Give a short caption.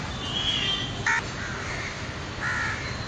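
Crows cawing in several short, separate calls.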